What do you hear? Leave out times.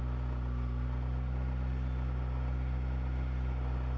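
Acura RSX (DC5) 2.0-litre four-cylinder cold-started below freezing after sitting unused for a week.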